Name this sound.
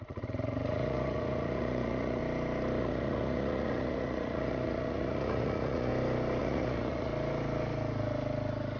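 ATV engine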